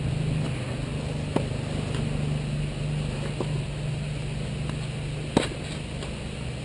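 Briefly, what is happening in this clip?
Tennis ball struck by rackets in a rally.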